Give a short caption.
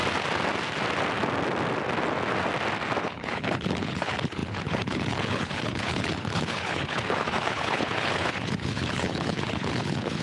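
Loud, steady wind noise rushing over the microphone, with many short knocks and rattles through it.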